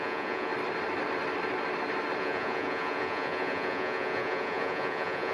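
Colchester Triumph 2000 lathe turning a long shaft, the cutting tool chattering with a steady harsh vibration. It is the sign of the slender shaft flexing with no steady to support it in the middle.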